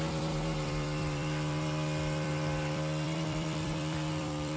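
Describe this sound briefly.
Chainsaw running at full throttle, cutting tree limbs.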